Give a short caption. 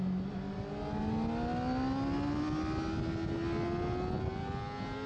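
Sport motorcycle engine heard from the rider's seat on a race track.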